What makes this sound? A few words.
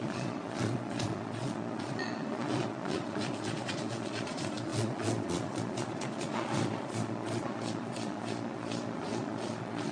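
fish scaler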